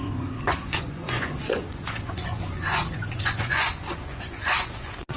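Aluminium pot lid clinking lightly and irregularly on the pot as the soup boils under it, over a steady low rumble.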